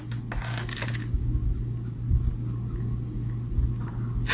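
Marker tip rubbing over cardstock as the lightest shade is coloured into the hair, with soft scratchy strokes and a louder scrape about four seconds in. A low steady hum runs underneath.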